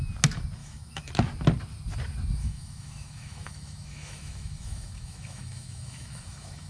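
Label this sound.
knocks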